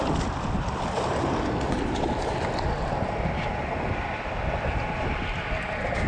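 Wind buffeting the microphone over small waves lapping on a rocky shoreline, in a steady rumbling rush.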